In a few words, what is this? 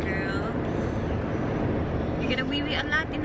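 car interior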